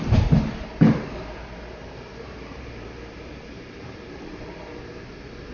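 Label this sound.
footsteps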